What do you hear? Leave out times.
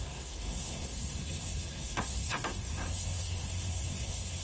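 A few light clicks of a small metal pick and carburettor parts being handled.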